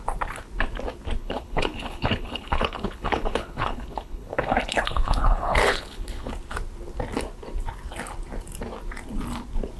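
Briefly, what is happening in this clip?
Biting into and chewing crisp croffles (croissant waffles): the crust crunches with a dense run of small crackles.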